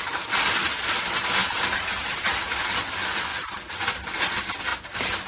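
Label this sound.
aluminium foil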